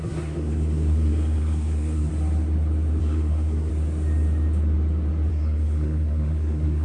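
Montgomery traction elevator car travelling between floors, heard from inside the cab: a steady low rumble, with a faint steady hum coming in about half a second in.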